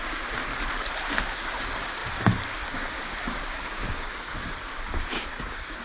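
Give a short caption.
A small mountain brook babbling steadily over rocks, with footsteps thudding on a wooden boardwalk.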